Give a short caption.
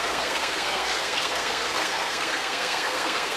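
Steady splashing of running water, with faint scattered droplet ticks.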